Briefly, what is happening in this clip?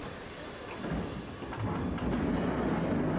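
Santa Teresa electric tram running along its track, heard from aboard the open car: a steady rattle and rumble of wheels on rails with a motor hum that slowly rises and falls in pitch.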